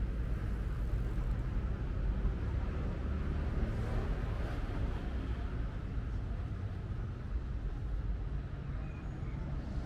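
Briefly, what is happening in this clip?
Street traffic ambience: a steady rumble of cars running along a city street.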